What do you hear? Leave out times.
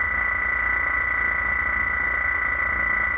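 Vacuum pump running steadily as it pulls down a vacuum chamber to degas epoxy.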